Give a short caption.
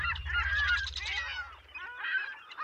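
A large flock of birds calling at once, many overlapping calls.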